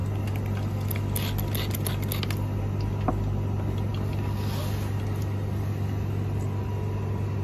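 Steady low mechanical hum, even throughout, with a few faint light clicks about one and a half seconds in.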